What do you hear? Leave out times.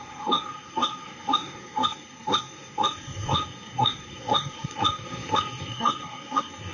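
A small animal calling over and over.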